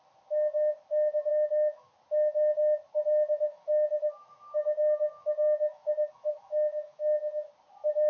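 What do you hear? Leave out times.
Morse code (CW) from an amateur radio station on the 20-metre band, received over the air and heard through the radio's speaker as a mid-pitched tone keyed on and off in dots and dashes.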